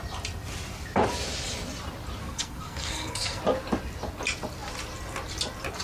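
Hands eating rice and meat from steel plates: fingers scraping and tapping against the metal in scattered short clicks, with one sharp clatter about a second in.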